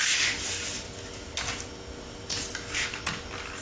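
Sheet of cardstock rustling and sliding on a cutting mat, then a few faint soft clicks and taps from handling it.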